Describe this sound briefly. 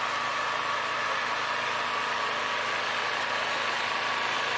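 Portable MultiPro petrol generator running steadily while it powers an inverter arc welder.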